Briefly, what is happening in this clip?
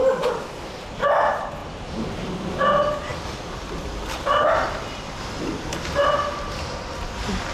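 A dog barking and yelping repeatedly.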